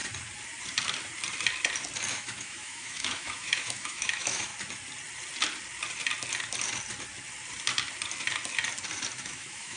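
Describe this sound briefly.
LEGO Great Ball Contraption module running: plastic balls clatter as they drop into cups and are passed along, over an unbroken run of plastic clicks and ratcheting from its motor-driven mechanisms.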